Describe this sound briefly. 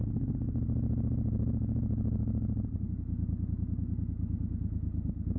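Triumph Scrambler 1200 XC's 1200 cc parallel-twin engine running under way.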